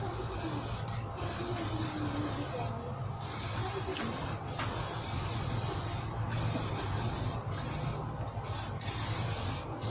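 Electric paint spray gun spraying paint: a high, even hiss that stops and restarts about eight times, over a steady low hum.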